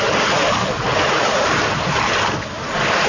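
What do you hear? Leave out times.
Wind on the microphone over harbour water washing.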